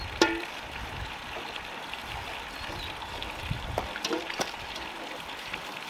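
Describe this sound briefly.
A metal paint pot clinking a few times as a brush is worked in it, each clink sharp with a short ring.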